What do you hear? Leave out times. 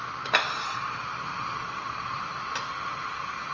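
Gas stove burner hissing steadily under a wok as its oil heats.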